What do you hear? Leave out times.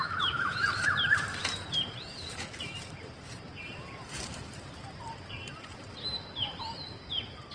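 Wild birds calling: short high chirping notes repeat throughout.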